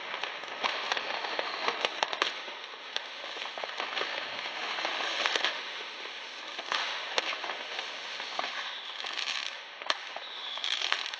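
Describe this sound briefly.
Fireworks: a dense, continuous crackle of firecrackers and rockets with many sharp bangs.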